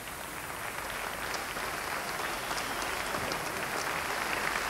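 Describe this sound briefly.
Audience applauding.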